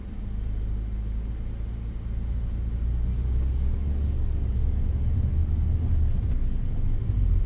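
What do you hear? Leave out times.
Car engine and road noise heard from inside the cabin while driving: a steady low rumble.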